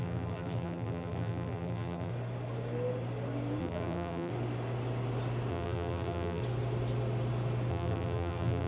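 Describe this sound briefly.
Electrolux EFLS527UIW front-load washer moving water.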